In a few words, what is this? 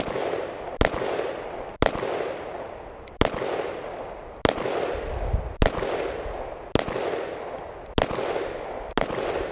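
pistol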